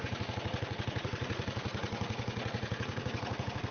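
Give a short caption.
1930s Dennis Z-type lawn mower's engine running with a rapid, even beat of firing pulses as the mower is driven along under its own power.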